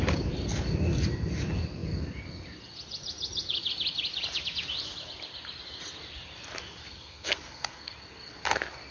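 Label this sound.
thunder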